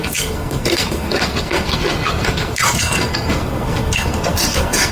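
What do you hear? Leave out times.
Close-miked mukbang eating: wet chewing and smacking mouth clicks, with taps of wooden chopsticks on a glazed ceramic plate.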